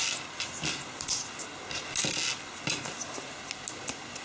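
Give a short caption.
LEGO Technic plastic parts clicking as pins and a red panel are pressed and snapped together by hand: irregular sharp clicks.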